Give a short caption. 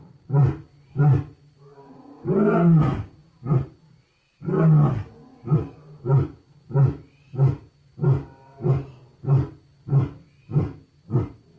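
Lion roaring bout.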